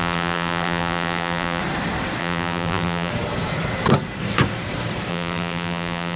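Nissan Murano rear door being opened: two sharp clicks about half a second apart as the handle is pulled and the latch releases, over a steady low hum.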